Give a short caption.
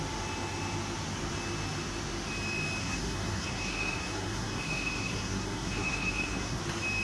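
Automated vat phosphating line running: a steady machine and electrical hum.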